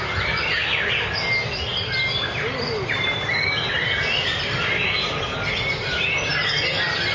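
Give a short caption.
White-rumped shama (murai batu) singing nonstop: a dense run of varied whistles and chirps, with other caged songbirds singing over it at the same time. A steady low rumble runs underneath.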